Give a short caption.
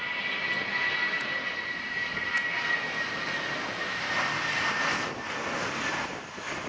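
An airliner's engines passing by.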